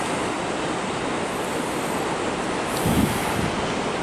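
Steady outdoor rushing noise of wind and water, with one brief low buffet of wind on the microphone about three seconds in.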